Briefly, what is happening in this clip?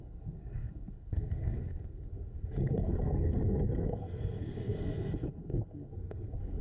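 A scuba diver breathing through a regulator underwater.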